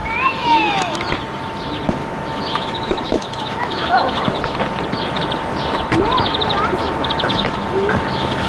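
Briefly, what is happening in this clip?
Children's voices calling out wordlessly while they play on a garden lawn, with bird trills and scattered clicks, over a steady high tone that runs throughout.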